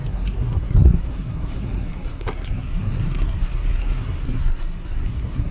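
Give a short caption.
Car driving on rain-soaked city streets in heavy rain, heard from inside the cabin. A steady low rumble of tyres and engine runs under the hiss and patter of rain on the windshield.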